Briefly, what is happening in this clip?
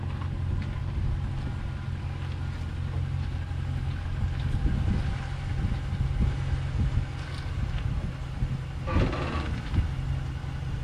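An engine idling steadily.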